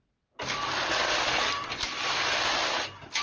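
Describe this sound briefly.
Passap E6000 knitting machine carriage pushed back and forth across the double needle bed, knitting rows: a dense mechanical rattle of the locks working the needles.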